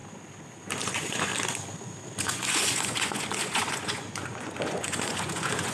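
Plastic snack-cake wrapper crinkling as it is picked up and handled in the hands, starting about half a second in and loudest around the middle.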